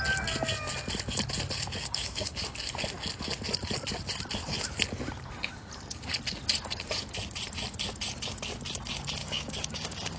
Soundscapes > Nature
Charlie Chaplin the baby sheep sucking bottle